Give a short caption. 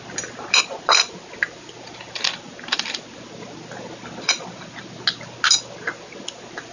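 An Egyptian Mau cat crunching dry kibble.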